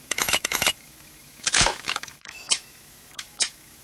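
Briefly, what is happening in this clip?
Short, sharp cracks and clicks.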